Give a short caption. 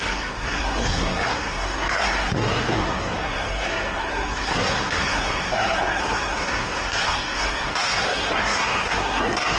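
Ice hockey play in an indoor rink.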